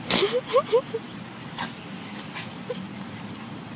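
Pomeranian giving four quick, short whimpers, each rising in pitch, within the first second, with a brief noisy snort or rustle just before them and another about two seconds in.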